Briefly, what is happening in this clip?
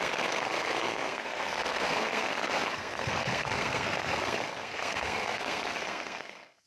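Heavy rain pouring steadily, swelling and easing in strength.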